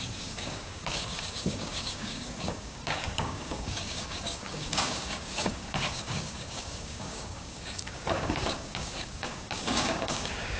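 Chalk writing on a blackboard: faint scratching broken by many short, sharp taps of the chalk on the board, busiest near the end.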